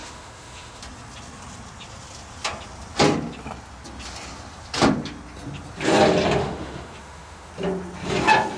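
Metal cabinet doors of a stainless steel gas grill being opened, shut and handled: a series of separate clunks and creaks, several of them longer and scraping.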